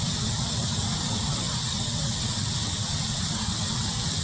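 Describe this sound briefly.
Steady outdoor ambience: a constant high insect drone with a thin whine on top, over a low steady rumble.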